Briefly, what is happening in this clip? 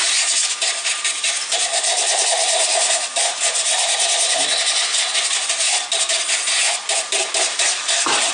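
Flat paintbrush bristles rubbing and scratching along bare pine wood as finish is brushed on, in uneven back-and-forth strokes.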